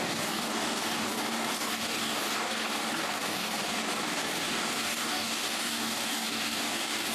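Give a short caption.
Pezzolato PTH 1000/1000 truck-mounted drum chipper running steadily under load, chipping scrap timber and boards with a dense, loud noise over a steady engine hum.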